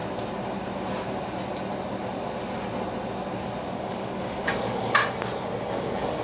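A pot of brown sugar and water boiling steadily on the stove, reducing to a thick syrup, with a few light clicks and one sharper knock about four and a half seconds in.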